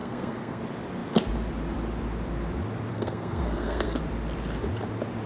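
A box cutter slitting packing tape on a cardboard box: a sharp click about a second in, then scratchy slicing and rustling of tape and cardboard, over a steady low hum.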